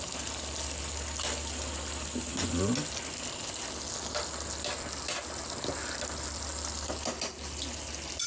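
Chicken, potatoes and peppers cooking in a skillet with a steady sizzle, while a metal spoon stirs and clinks against the pan several times; the loudest knocks come near the end.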